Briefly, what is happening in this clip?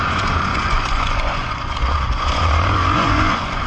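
Motocross bike's four-stroke single-cylinder engine heard up close from the bike, revving hard and easing off over and over as the rider accelerates, shifts and brakes around a dirt track.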